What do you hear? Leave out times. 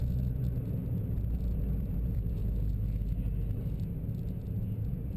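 Nissan GT-R's twin-turbo V6 heard from inside the cabin, running at idle and low speed with a steady low rumble.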